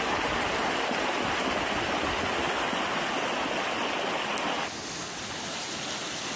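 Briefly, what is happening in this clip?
Floodwater rushing in a torrent, a loud steady wash of moving water.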